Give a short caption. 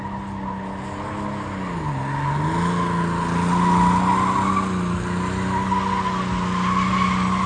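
A car's engine revving up and down during burnouts.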